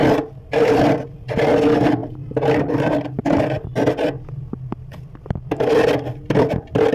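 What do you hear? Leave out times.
Big spoon scraping thick, flaky frost off a freezer wall in quick repeated strokes.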